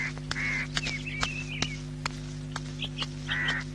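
Birds calling in a quiet rural ambience: a few short high calls and a brief run of warbling chirps, over faint regular clicks and a steady low hum.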